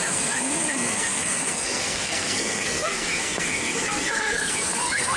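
Water running and splashing over small stone cascades into pools, a steady rush, with scattered short bird chirps over it. A steady high-pitched whine breaks off about one and a half seconds in and comes back near the end.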